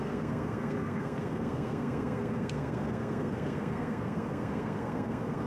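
Steady low rumble of the cruise ship Anthem of the Seas' engines and machinery as she passes close by, with a few faint ticks over it.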